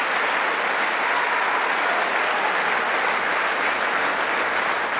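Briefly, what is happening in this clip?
A large audience applauding steadily, many people clapping at once in a sustained ovation.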